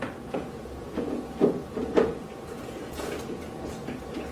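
Handheld lime squeezer pressing lime halves, giving a handful of short, irregularly spaced clicks and squishes of the hinged press and the fruit.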